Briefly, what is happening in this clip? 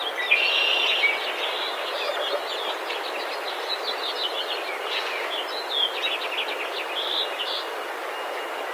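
Songbirds singing in quick runs of short chirps.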